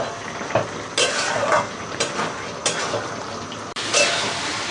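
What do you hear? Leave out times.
Metal spatula scraping and clinking against a metal kadhai as a thick oyster-and-potato masala is stirred over high flame to cook off the last liquid.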